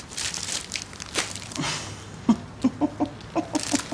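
Cellophane-wrapped magazines rustling faintly as they are handled, then a woman's short, staccato chuckle: a quick run of clipped laughing pulses in the second half.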